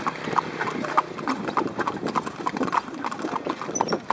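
Horse hooves clip-clopping briskly on a paved road, about five beats a second, as a horse pulls a cart with another horse cart close alongside.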